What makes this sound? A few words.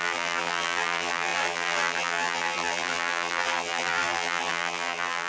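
applause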